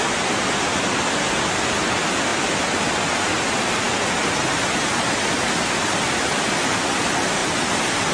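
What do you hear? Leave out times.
Floodwater torrent rushing steadily, a dense, unbroken rush of fast-moving muddy water.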